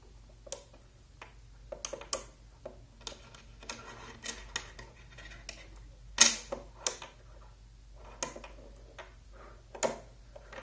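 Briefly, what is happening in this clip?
Magnetic rods and steel balls of a magnet construction set clicking together as pieces are snapped into place.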